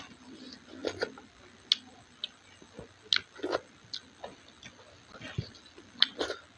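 Eating by hand from a steel plate: irregular sharp clicks and wet squelches as fingers mix dal-soaked food against the plate, with mouth smacks while chewing.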